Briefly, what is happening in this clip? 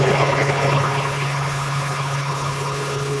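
CNC foam-milling machine cutting expanded polystyrene with a long spindle-driven bit: a steady low motor hum under a hiss of the cutter chewing through the foam.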